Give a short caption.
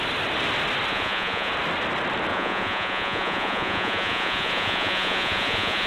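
Loud, steady rush of airflow over the microphone of a small camera strapped on top of an unpowered balsa slope glider in flight.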